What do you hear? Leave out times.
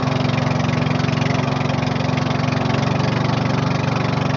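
Small boat's engine running steadily under way, a constant low drone with a hiss of wind and water over it.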